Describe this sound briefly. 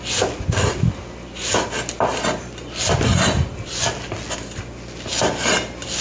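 Cleaver slicing thick leek stalks on a wooden chopping board.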